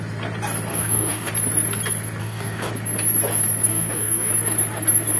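Kobelco mini excavator's diesel engine running steadily with a low hum, with a few faint knocks.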